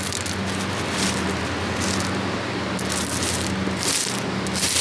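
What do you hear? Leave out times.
Shingle pebbles crunching and rattling in several short, irregular bursts.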